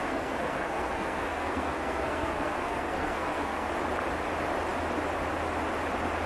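Shallow river water rushing steadily over stones.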